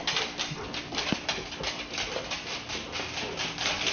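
Dogs' claws clicking on a hard wood-look floor as a Labrador and a German Shorthaired Pointer walk and trot about, in quick, irregular ticks, several a second.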